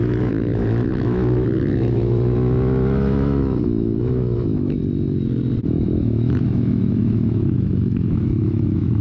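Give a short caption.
Pit bike's small single-cylinder four-stroke engine under way on a dirt trail, its note rising and falling as the rider works the throttle.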